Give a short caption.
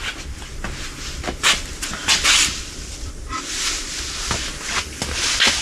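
Scattered light clicks and knocks of tool handling as a dial-indicator setup is brought to the crankshaft nose of an aluminium engine block to measure crankshaft end play.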